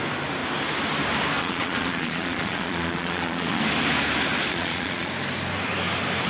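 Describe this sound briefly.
Street traffic on a wet road.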